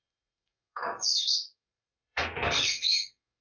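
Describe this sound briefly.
A bird chirping on and off in short calls, mixed with light scratching and rustling from pencil and paper being handled.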